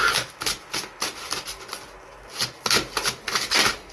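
A deck of Angel Dreams oracle cards being shuffled by hand: a run of quick, light card clicks and flicks. They pause for about a second midway, then start again.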